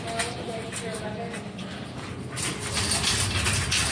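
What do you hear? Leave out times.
Busy supermarket ambience: indistinct voices of other shoppers over a steady low hum.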